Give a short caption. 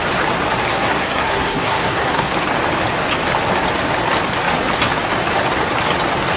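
Steady rain falling.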